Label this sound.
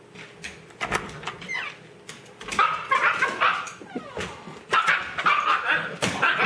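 dog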